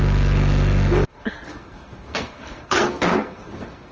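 A loud steady droning hum cuts off abruptly about a second in. Then come three heavy thumps on the crash-buckled door of a Mazda MX-5, struck from inside to force the jammed door open.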